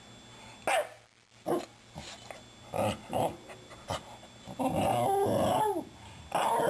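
A Shiba Inu 'talking' to a cat: a few short vocal sounds, then two longer drawn-out ones with the pitch bending up and down, about five and six and a half seconds in.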